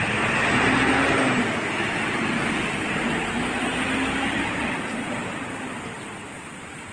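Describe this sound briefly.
A city bus driving off past the microphone.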